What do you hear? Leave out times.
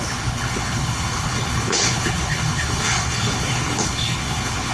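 Light clicks and taps of small screws and hardware being handled up under a vehicle's front bumper.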